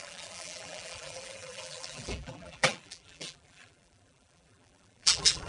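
Water running from a kitchen tap, stopping about two seconds in. A few clicks and knocks follow, then a louder clatter of knocks near the end.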